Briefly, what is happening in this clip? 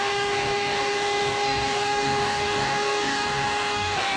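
Ferrari 412 T2's 3.0-litre V12 Formula One engine at full throttle.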